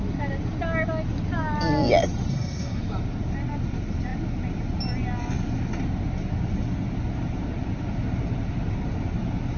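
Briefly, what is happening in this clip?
Car engine idling, heard from inside the cabin: a steady low hum that holds level throughout.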